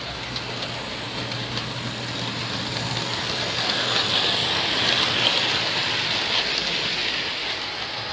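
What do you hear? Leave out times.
Mehano HO-scale 2-6-0 Camelback model steam locomotive and its cars running on the track: a steady rattling whir of the small motor and the wheels on the rails.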